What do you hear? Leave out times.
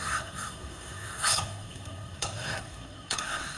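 Steel spatula tongs scraping and rubbing against a tawa griddle as they are worked under a besan chilla to loosen it for flipping.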